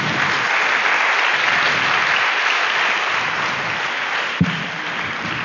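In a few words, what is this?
applause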